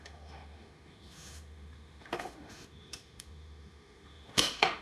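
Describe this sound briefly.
Spring-loaded desoldering pump snapping as it sucks solder off a circuit-board joint.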